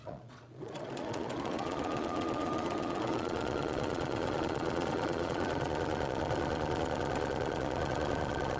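Bernina sewing machine starting up about half a second in, speeding up over the next few seconds with its motor whine rising slightly, then stitching a seam at a steady, rapid needle rhythm.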